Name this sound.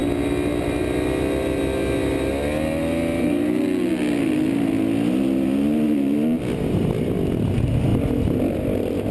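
dirt bike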